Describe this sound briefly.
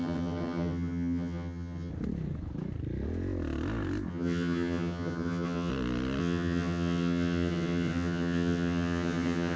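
Kawasaki four-stroke racing dirt bike engine heard from the rider's helmet. It revs hard and choppily over rough dirt.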